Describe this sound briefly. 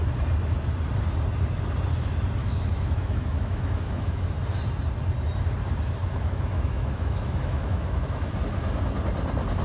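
Freight locomotive air horn sounding a long chord.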